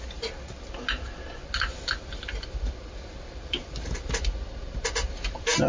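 Small screwdriver clicking and scraping against the screws and metal of a Betamax video drum motor as its circuit board is unscrewed: a brief handling rustle just after the start, scattered light clicks, and a louder burst of scraping clicks near the end.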